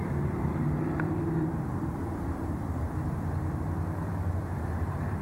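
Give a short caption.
A car engine idling, a steady low hum that rises and falls slightly in pitch, over general parking-lot traffic noise.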